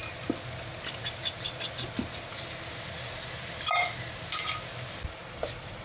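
Stir-fried vegetables and bacon frying quietly in a stainless frying pan, with scattered small ticks and taps of the utensils. About three and a half seconds in, one sharp metallic clank with a brief ring off the pan as a white block is added.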